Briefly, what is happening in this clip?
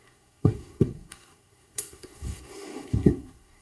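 Metal case and circuit-board assemblies of a Merlin helicopter control display unit being handled during teardown: irregular clicks, knocks and scrapes of metal parts.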